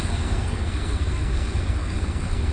Dayong Rd., Yancheng Dist. - Pigeon
Birds singing（Pigeon, At the intersection, Sound distant fishing, People walking in the morning, Bicycle
Kaohsiung City, Taiwan, 14 May 2014, 06:34